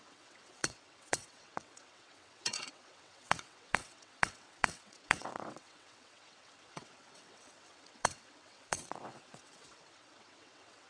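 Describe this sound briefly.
Hand-forging iron with a stone hammer.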